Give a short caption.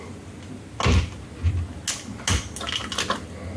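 Irregular plastic clicks and taps as a 3D-printed articulated flexi wolf is worked loose from a printer's textured build plate, its jointed segments clacking.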